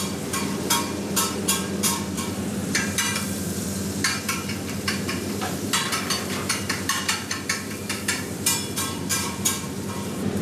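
Metal spatula clacking and scraping rapidly against a large iron tawa, about two to three strikes a second, as it stirs sliced onions, green chillies and ginger sizzling in desi ghee. The strikes pause briefly about three seconds in. A steady low hum runs underneath.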